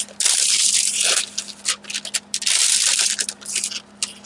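Paper being handled: crinkling and rustling in two longer bursts, with a few short clicks and taps between them.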